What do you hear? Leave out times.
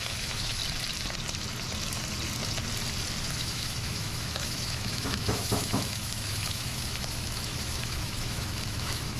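Meat and vegetables sizzling as they are stir-fried in a carbon-steel wok over a gas flame, with chopsticks knocking against the wok now and then over a steady low hum.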